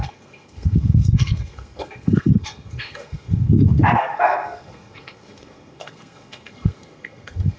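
A small dog barks a few times: short, sharp calls near the start and again about three and a half seconds in. Louder bursts of low rumble come in between.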